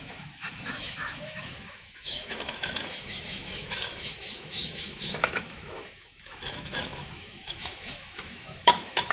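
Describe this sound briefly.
Pug puppy mouthing and chewing a small rubber ball on a concrete floor: scattered small clicks, taps and scuffles.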